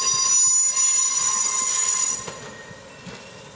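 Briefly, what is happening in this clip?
Steel wheels of slow-moving railroad passenger coaches squealing against the rails, a high shrill squeal in several overlapping tones.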